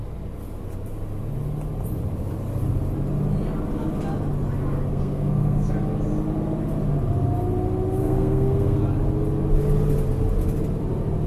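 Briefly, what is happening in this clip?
Interior sound of a 2010 New Flyer D40LF transit bus under way, heard at floor level in the cabin. Its Cummins ISL9 diesel drones low and steps up and down.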